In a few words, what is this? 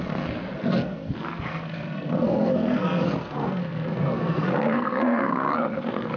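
lion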